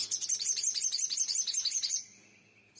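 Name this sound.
sunbird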